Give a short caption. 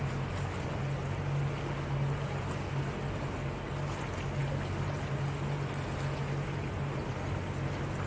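Motorboat engine running steadily with a constant low hum, under a steady hiss of water rushing along the hull.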